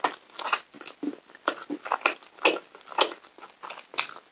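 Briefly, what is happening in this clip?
Close-miked eating with the fingers.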